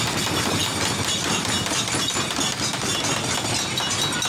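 Dinner crowd making a steady clatter of many rapid, sharp claps and knocks.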